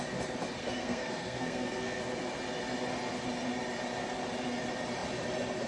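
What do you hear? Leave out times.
Indian Railways express of LHB passenger coaches passing close at speed: a steady, loud rush of wheels on rails.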